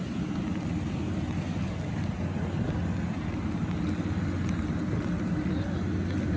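Steady low drone of airport ramp machinery, a constant hum with a rough noisy edge and no change in pitch.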